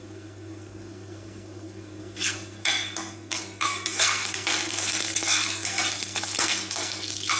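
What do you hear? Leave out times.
A steel ladle scraping and clinking against a stainless steel kadai as whole spices (cinnamon, cloves, fennel seeds) fry in ghee at low flame, with a light sizzle.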